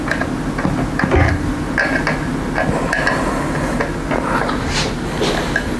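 A screwdriver tightening the steel cover screws on a Variac (variable autotransformer): small, irregular metal clicks and scrapes over a steady background hiss.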